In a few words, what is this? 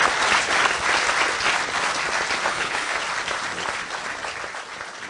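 audience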